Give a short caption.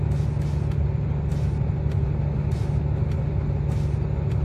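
Steady motor-vehicle running noise: an even low drone with road hiss.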